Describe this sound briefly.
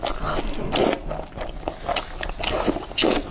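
Close-miked biting and chewing of a braised meat roll.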